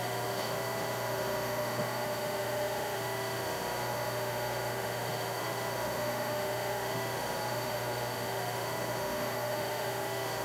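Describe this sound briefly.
Steady hum of a running CO2 laser cutter, with several fixed tones and a few faint clicks.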